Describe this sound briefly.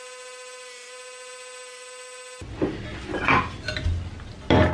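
Peugeot bench grinder running at a steady speed with a polishing wheel, a quiet, even whine as a metal lantern part is held against the wheel.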